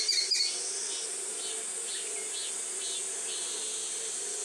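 Chinese sparrowhawk giving its alarm call, the call used when another bird is at a distance. It is a rapid run of sharp, high notes that ends within the first second, followed by a fainter run of similar notes about two to three seconds in, over a steady high hiss.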